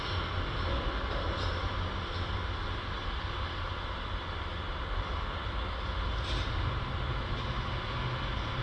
Margirio g., Ringaudai, Lithuania - Construction site wire fence
A quadruple contact microphone recording of a construction site fence. Wind and traffic ambience reverberating and resonating.
Kauno apskritis, Lietuva